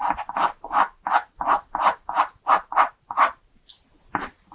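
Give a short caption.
Ballpoint pen scratching across paper in hatching strokes.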